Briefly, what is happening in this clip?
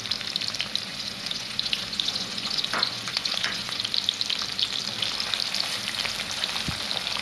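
Chopped onions frying in hot oil in an aluminium pot: a steady sizzle dense with small crackles and pops.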